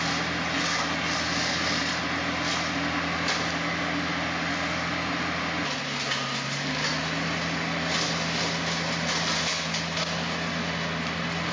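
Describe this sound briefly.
Tractor diesel engine running under load to drive a Hardee Brush Tiger hydraulic rotary cutter, which chops through cedar brush and limbs with constant crackling and snapping of wood.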